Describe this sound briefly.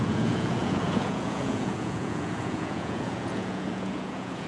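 Train passing through a railroad grade crossing.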